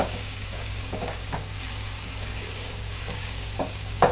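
Wooden spatula stirring and scraping a thick masala of onion, tomato, green peas and spice powders around a nonstick frying pan, with a steady sizzle of frying and a low steady hum underneath. Short scrapes and knocks of the spatula on the pan come every second or so. The chilli and coriander powders are being fried so that their raw smell cooks off.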